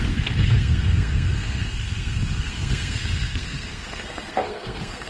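Mountain bike rolling fast down a dirt trail: tyres rumbling over the ground and wind buffeting the microphone, with a few faint knocks from bumps.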